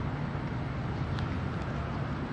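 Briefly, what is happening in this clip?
Steady low rumble of a tour bus engine running.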